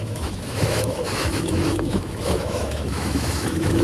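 Steady low rumble of a car heard from inside the cabin: engine and road noise while the car drives slowly.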